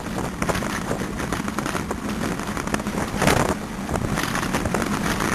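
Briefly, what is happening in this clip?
Steady rush of wind and road noise on a bicycle-mounted camera while riding, broken by a few sharp knocks as the mount jolts.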